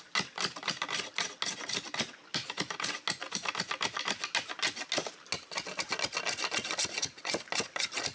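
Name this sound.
knife scraping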